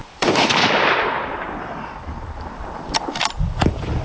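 A single .300 Win Mag shot from a Thompson Center Compass bolt-action rifle cracks about half a second in, its echo rolling away over the next second or so. About three seconds later come three short, sharp clicks or knocks.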